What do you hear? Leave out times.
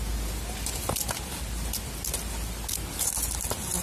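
Crinkling and rustling of a wrapped-candy toy on a string as a kitten bats and grabs at it: short sharp crackles and clicks scattered throughout, over a low steady rumble.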